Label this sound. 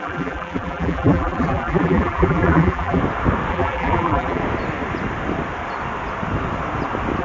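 jet airliner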